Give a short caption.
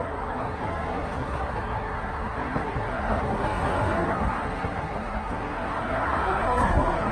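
Steady road and traffic noise from a car driving in city traffic, tyres and engines running.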